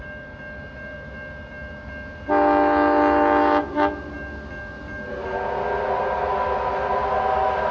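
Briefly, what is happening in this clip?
Heritage train's horn sounding.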